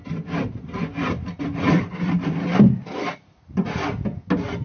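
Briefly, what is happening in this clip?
A long-handled tool scraping the plywood floor of a wooden feed bin in quick repeated strokes.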